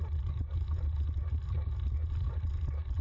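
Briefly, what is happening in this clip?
Loud, steady low rumble of wind buffeting and ride vibration on a bike-mounted action camera as a mountain bike rolls along a dirt track.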